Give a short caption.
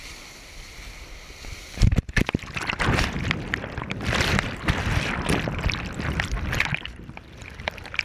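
Ocean surf breaking over and around a board-mounted action camera.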